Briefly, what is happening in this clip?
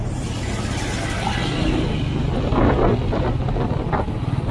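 Motorcycle engine running steadily under way, with wind and road noise.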